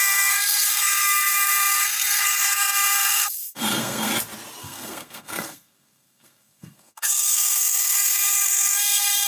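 Electric power tool running and cutting through a wooden closet wall panel, a steady high whine in two long runs of about four seconds each, with knocking and handling noise and a brief pause between them.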